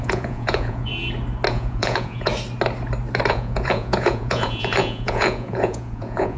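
Irregular clicks and ticks from a rotary paddle level indicator as its shaft is turned and held by hand, over a steady low hum.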